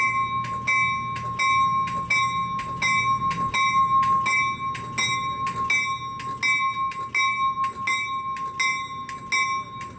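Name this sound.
railroad bell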